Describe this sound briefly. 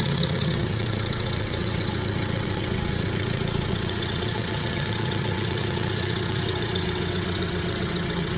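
1934 Morris 10's four-cylinder side-valve engine running steadily at low revs as the car moves slowly off.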